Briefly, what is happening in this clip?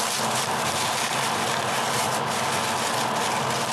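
Steady motor hum with a constant pitch.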